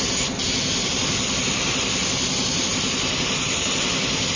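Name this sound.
spray gun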